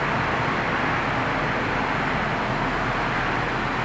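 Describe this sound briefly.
Steady, even hum of distant city traffic, with no distinct events.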